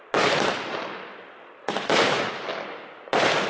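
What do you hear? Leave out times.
NICO Bling Bling 146-shot compound firework cake, about 30 mm calibre, firing.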